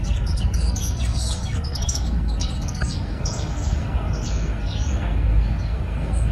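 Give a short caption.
Songbirds chirping in a tree: a fast, continuous stream of short high chirps, over a steady low rumble.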